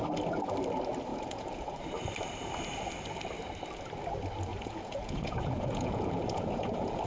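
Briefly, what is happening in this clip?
Scuba regulator breathing underwater.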